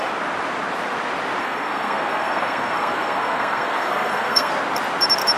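Japanese pine cricket (matsumushi, Xenogryllus marmoratus) singing. It gives a short run of clear, high chirps at the start and another run near the end, over a steady hum of road traffic.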